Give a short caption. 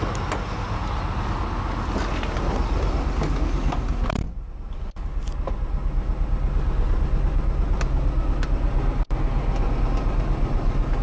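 Snyder ST600-C three-wheeled car's engine idling steadily.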